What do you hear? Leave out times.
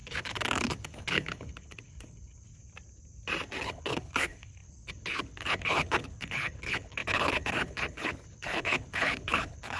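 Duct tape being pulled off the roll in repeated rasping rips and wrapped around the joint between a corrugated plastic drain pipe and a PVC pipe, with short pauses between pulls.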